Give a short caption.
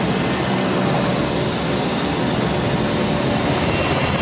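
A few knocks and clicks.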